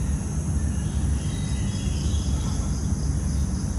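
Steady background: a constant low hum with faint, thin high chirring of insects such as crickets.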